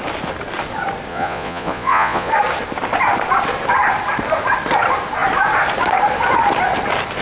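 Segugio Italiano scent hounds baying over and over, the voice of hounds running a hare, with footsteps crunching through dry grass.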